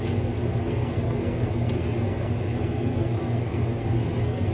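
A steady low hum over a faint hiss, unchanging throughout.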